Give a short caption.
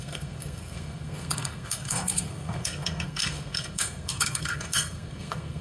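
A small metal wrench and steel bolts and nuts clinking and clicking against a metal bicycle sprocket as its mounting bolts are fitted and tightened: scattered sharp clinks, some in quick runs, over a faint steady low hum.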